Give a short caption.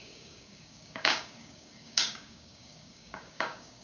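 Disposable plastic water bottle being opened and drunk from: a few sharp crackles and clicks of the thin plastic and cap.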